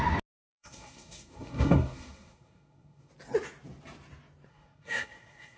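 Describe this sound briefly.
A dog howling along with a siren.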